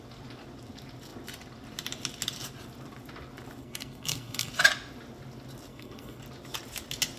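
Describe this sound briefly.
Fillet knife cutting along the back of a bluefish on a plastic cutting board: a scatter of short scrapes and clicks, in small clusters.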